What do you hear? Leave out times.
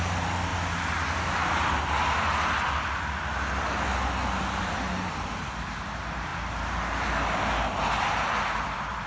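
Road traffic passing on a main road: a steady stream of cars, each swelling and fading.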